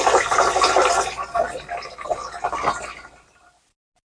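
Liquid poured from a plastic jug into the plastic tank of a Chapin backpack sprayer, splashing through the strainer basket in its filler opening. The pouring is fairly quiet and uneven, and fades out a little after three seconds in.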